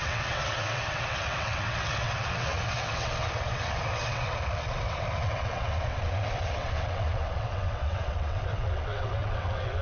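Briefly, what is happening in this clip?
Jet engines of a cargo jet spooling up.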